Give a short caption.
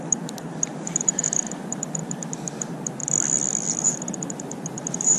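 Spinning reel's drag clicking as a hooked trout pulls line on light two-pound line.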